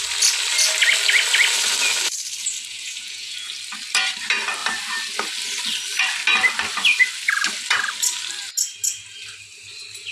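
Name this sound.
frying food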